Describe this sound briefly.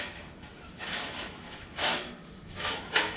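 A 3/8-inch steel bandsaw blade being fitted over a bandsaw's wheels: a string of irregular metallic clinks, rattles and short scrapes as the blade flexes and knocks against the wheels and the steel frame.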